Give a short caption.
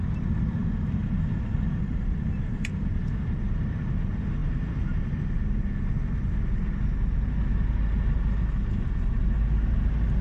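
Heavy truck's diesel engine running steadily while driving, heard from inside the cab as a constant low drone, with a few faint clicks.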